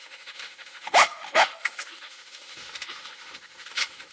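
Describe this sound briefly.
Several dogs panting close to the microphone, with many small ticks and bumps.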